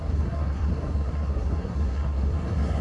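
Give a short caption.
Norfolk Southern diesel freight locomotives approaching and passing close by, their engine rumble growing steadily louder.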